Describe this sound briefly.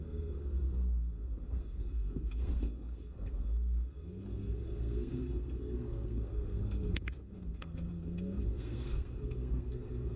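Off-road trial car's engine heard from inside the stripped cabin, revving up and dropping back again and again as the car is driven hard. Frequent sharp knocks and rattles run through it.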